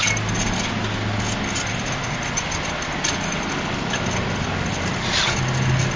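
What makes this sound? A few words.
zip tie cutting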